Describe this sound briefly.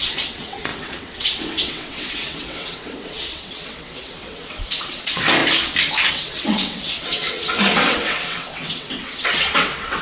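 Repeated, irregular splashing and sloshing of water in a plastic baby bathtub as a baby monkey wades and paddles in it.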